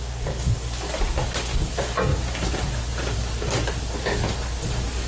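Wooden spatula stirring vegetables in a nonstick wok, tapping and scraping the pan in a few irregular clicks, over a faint, steady sizzle.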